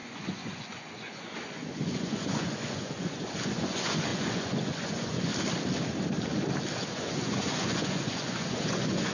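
Water rushing and splashing against the hulls of a Cross 36 trimaran sailing fast through choppy wind waves, with wind buffeting the microphone. It grows louder about one and a half seconds in, with occasional bigger splashes.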